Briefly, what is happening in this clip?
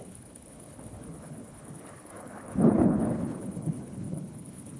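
Thunder from a thunderstorm.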